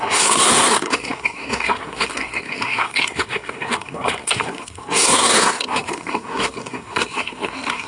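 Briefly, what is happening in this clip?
A person slurping instant ramen noodles in several long, wet sucks, with close, sticky chewing clicks and smacks in between.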